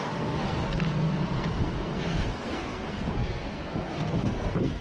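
Wind buffeting the microphone over the wash of waves and water, with a few sharp knocks near the end.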